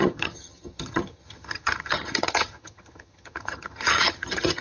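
Desk handling sounds: a few knocks as a calculator is set down on the desk, then a clear plastic cash envelope crinkling and paper bills rustling as the cash is slid out and laid flat.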